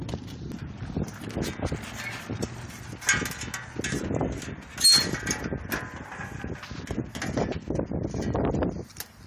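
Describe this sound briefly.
Wind buffeting the microphone, a loud, uneven low rumble that swells and drops, with scattered small clicks and knocks from handling the wiring and the wire fan grille.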